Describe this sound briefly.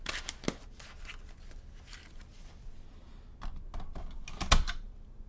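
Irregular sharp clicks and clacks from hands handling the Amiga 1200's keys and floppy disks.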